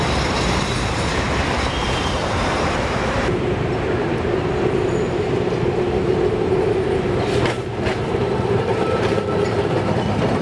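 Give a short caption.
Electric trams running on street tracks, their steel wheels clattering over the rails. The sound shifts abruptly a few times, and a steadier hum joins in the later part.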